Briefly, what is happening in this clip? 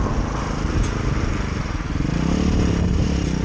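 Pit bike engine running while the bike is ridden, its pitch swinging up and down with the throttle.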